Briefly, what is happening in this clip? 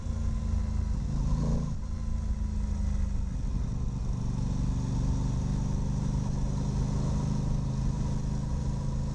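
Aprilia Tuono 660's parallel-twin engine running steadily at low revs while cruising at city speed, with wind noise over the microphone.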